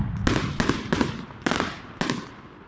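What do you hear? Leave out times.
Fireworks display: aerial shells bursting in a rapid, uneven string of sharp bangs, many close together in quick clusters, some trailing off in an echo.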